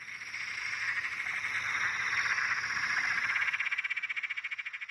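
A chorus of frogs calling, a fast pulsing trill that swells over the first few seconds and fades out near the end.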